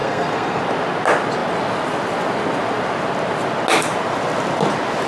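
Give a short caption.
A few sharp knocks and scrapes of a metal bench scraper on a wooden cutting board.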